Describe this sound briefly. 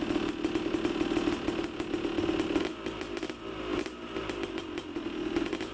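Bench buffer motor running steadily, its Pryme cleaning wheel grinding against a motorcycle frame part to strip the old coating, with a dense rapid clatter from the wheel on the metal.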